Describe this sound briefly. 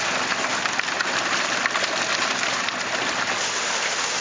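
Steady rush and splash of water as a stocking truck's tank is flushed out, live trout and water pouring down a chute into the lake.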